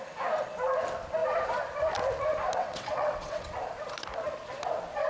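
A pack of beagles in full cry running a rabbit: many hounds baying and yipping at once, overlapping without a break, with a few sharp clicks mixed in.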